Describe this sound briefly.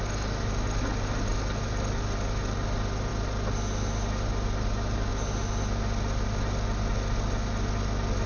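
Car engine idling steadily while stopped in traffic, a low even hum heard from inside the cabin through a dashcam microphone, with a steady hiss over it.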